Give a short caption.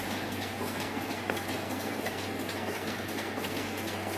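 Solna sheet-fed offset printing press running while printing: a loud, continuous mechanical clatter with a fast, even ticking over a steady motor hum.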